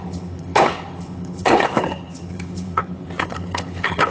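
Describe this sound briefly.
Kindling being chopped with a hatchet.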